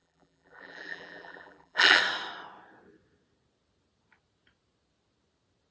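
A woman breathes in softly, then lets out a heavy sigh about two seconds in. Two faint clicks follow.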